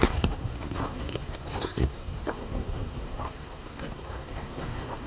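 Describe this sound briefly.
Biting into and chewing a fresh rice-paper spring roll filled with raw lettuce, carrot and bean sprouts.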